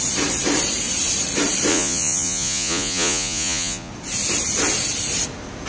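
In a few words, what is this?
spray can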